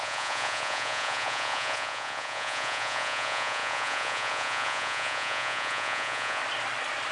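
Chicken skin deep-frying in hot oil in a pan: a loud, steady sizzle and crackle of bubbling oil, with a low steady hum underneath.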